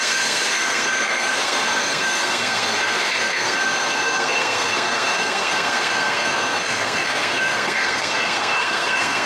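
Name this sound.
freight train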